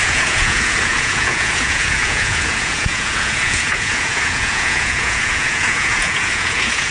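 Heavy hail mixed with rain pelting down on lawn, pavement and roofs: a dense, steady hiss with a few sharper ticks of single stones striking.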